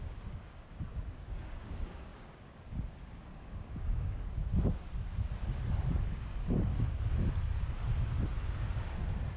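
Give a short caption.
Wind buffeting the microphone in uneven gusts, over a steady hiss of small waves washing onto a sandy shore.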